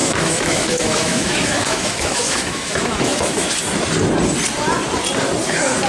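Indistinct murmur of voices in a hall with many scattered knocks and footstep-like clicks, as of people shuffling and shifting about.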